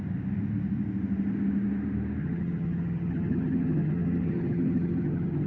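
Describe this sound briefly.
A motor vehicle passing.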